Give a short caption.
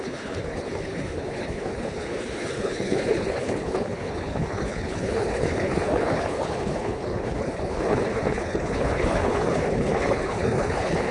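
Lake Michigan waves breaking and washing up a pebbly shore, with wind rumbling on the microphone.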